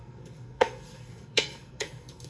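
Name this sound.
spoon and bowl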